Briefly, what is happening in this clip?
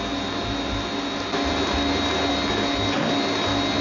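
Kenwood Cooking Chef stand mixer running, beating cake batter.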